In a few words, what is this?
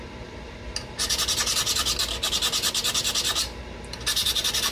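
flintknapping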